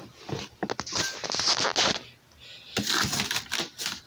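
Handling noise: rustling and scraping with scattered clicks and taps, as the phone and cardboard pieces are moved about. Longer rustles come about a second in and again about three seconds in.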